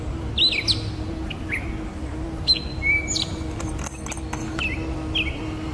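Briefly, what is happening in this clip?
Gray catbird singing.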